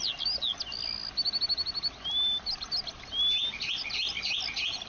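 Birds singing: a run of quick chirps, rapid trills and short whistles from several birds, busiest near the end.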